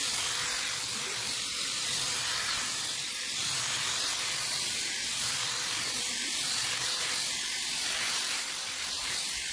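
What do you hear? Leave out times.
Vacuum suction of a portable carpet extractor through a hand upholstery tool.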